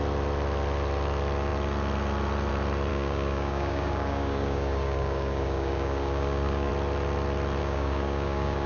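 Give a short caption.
Paramotor's two-stroke engine and propeller running steadily in flight, heard close up from the pilot's harness.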